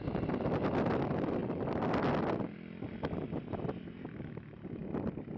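Heavy wind buffeting on the microphone, easing about two seconds in, over the distant hum of a Kayo 140cc pit bike's single-cylinder four-stroke engine as it is ridden.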